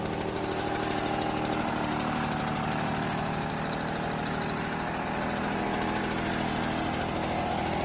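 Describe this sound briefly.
Victa Cortina 2 rotary lawn mower's 125cc two-stroke engine running steadily as it is pushed over the lawn mowing grass.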